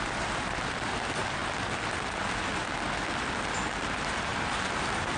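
Steady rain falling on wet ground: an even hiss with scattered faint drop ticks.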